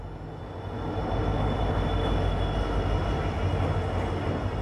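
Passenger train arriving along a station platform: a steady rumble of the coaches rolling in, louder from about a second in, with a thin high squeal from the wheels.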